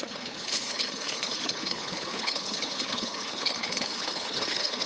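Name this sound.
outboard motor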